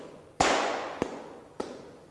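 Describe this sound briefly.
Palmas.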